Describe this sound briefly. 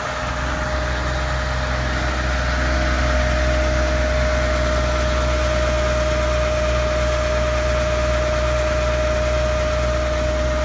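Kubota diesel tractor engine running steadily, driving a PTO-powered Dayton 15 kW generator that is carrying a whole house's electrical load. A constant deep engine rumble sits under a steady high whine.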